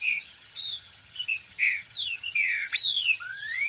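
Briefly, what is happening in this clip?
Green-winged saltator (trinca-ferro) singing: a bout of loud, clear whistled phrases made of short falling slurs.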